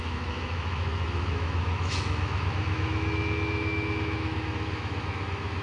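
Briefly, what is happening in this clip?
Class 68 diesel-electric locomotive running at a station.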